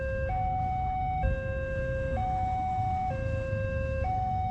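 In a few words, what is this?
crossing alarm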